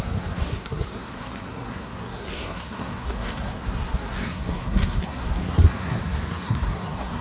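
Outdoor street ambience: a steady high insect chirring, over a low rumble on the microphone with scattered faint clicks and scuffs.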